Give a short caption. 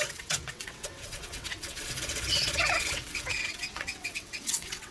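Metal lathe cutting a metal bar.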